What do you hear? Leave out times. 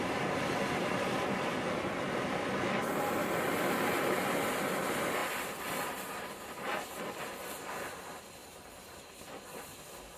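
MagneGas2 cutting torch flame blowing on a piece of tungsten.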